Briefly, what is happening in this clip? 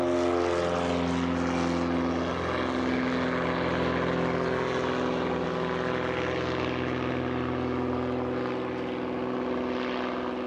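Britten-Norman BN-2B-26 Islander's twin Lycoming O-540 piston engines and propellers at take-off power as the aircraft lifts off and climbs away.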